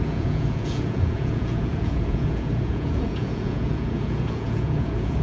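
Enshu Railway red electric train running on the track: a steady low rumble with no distinct wheel clacks. A faint high whine joins about three seconds in.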